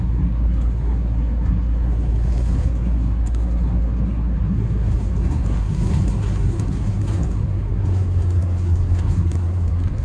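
Alexander Dennis Enviro400H MMC hybrid double-decker bus, heard from inside the lower deck while it drives along. There is a steady low drone that shifts about halfway through, a strong low hum near the end, and light interior rattles throughout.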